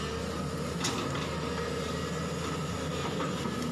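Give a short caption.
JCB tracked excavator's diesel engine running steadily under load, with a whine that rises and falls in pitch as the boom and bucket work.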